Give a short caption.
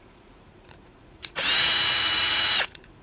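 Craftsman cordless drill/driver backing screws out of an RC buggy's motor plate.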